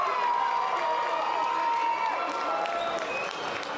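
Fight crowd cheering and yelling, with long held shouts, then clapping breaking out in the second half.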